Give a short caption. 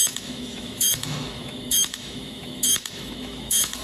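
Cold welding machine's pulsed tungsten arc spot-welding the inside corner of iron pieces.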